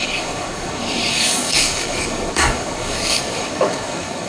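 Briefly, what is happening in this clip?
A fine-toothed metal nit comb scratching through hair against the scalp, scraping dandruff flakes loose in short, soft strokes.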